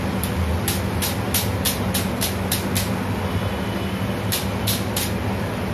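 A run of sharp metallic clicks, about a dozen in two quick bursts, over a steady low hum: a steel mesh strainer full of freshly fried boondi knocking against the kadai as the oil drains off.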